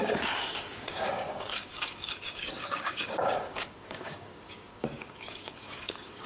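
Spoon stirring a runny semolina batter in a glass bowl, scraping and sloshing. There are two sharp clinks of the spoon on the bowl, about three and a half and five seconds in.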